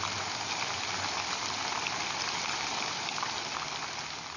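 Fountain jets splashing down into a pool: a steady rushing and pattering of falling water.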